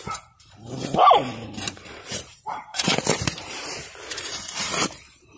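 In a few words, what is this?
dog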